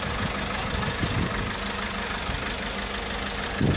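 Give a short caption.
Ambulance engine idling steadily, heard close up.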